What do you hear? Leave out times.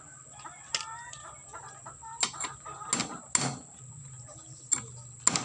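Bolo knife striking crab claws on a wooden chopping board to crack them open.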